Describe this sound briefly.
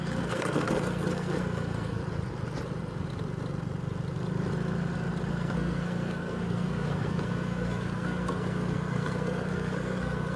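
Small motorcycle engine running steadily at low speed while ridden along a rough unpaved road, with a constant rush of road noise over its hum.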